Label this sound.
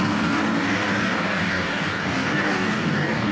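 motocross bikes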